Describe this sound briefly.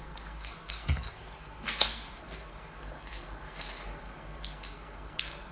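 Cooked crayfish shells being cracked and peeled by hand: irregular small crackles and snaps of shell. A steady low hum runs underneath.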